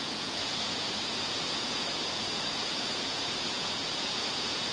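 Steady, even hiss with no other distinct sound.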